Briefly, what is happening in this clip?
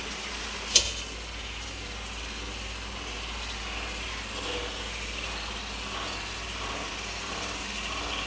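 Steady low hum and hiss of room noise, with a few sharp clicks and taps from hands filling and folding a bamboo-leaf rice dumpling.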